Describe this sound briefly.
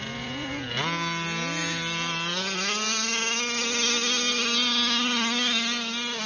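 Radio-controlled off-road truck's small engine buzzing, its pitch rising and falling over and over as the throttle is worked, with a steadier engine note running underneath.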